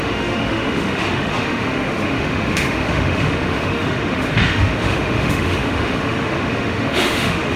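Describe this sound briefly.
Inside a moving R160B subway car: steady running noise of the wheels on the rails.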